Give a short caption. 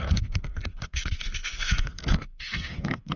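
Footsteps crunching and scraping in deep snow.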